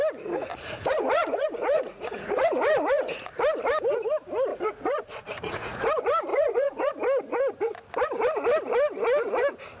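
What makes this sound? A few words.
dog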